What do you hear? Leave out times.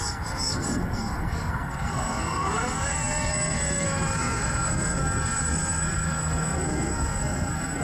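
Electric motor of a 1270mm Dynam F4U Corsair RC model throttled up to taxi.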